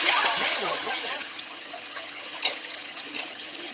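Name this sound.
dog splash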